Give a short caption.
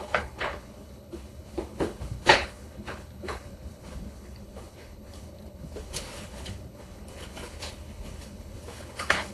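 Cooking spoon scraping and pushing butter around a nonstick frying pan as the butter melts: irregular scrapes and light knocks against the pan, over a low steady hum.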